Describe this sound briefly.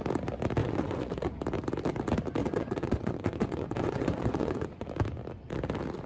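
Aerial fireworks display in a heavy barrage.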